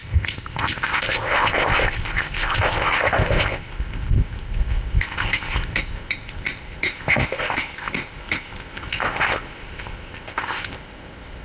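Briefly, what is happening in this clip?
Hands working a freshly dug bamboo root clump in shallow water: a rapid run of sharp snaps and clicks as roots and clods are torn and broken off, with water sloshing and splashing in swishes.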